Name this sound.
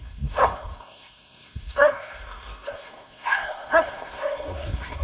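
dog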